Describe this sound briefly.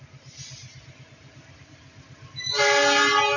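Diesel locomotive approaching, its engine throbbing and growing steadily louder as it nears.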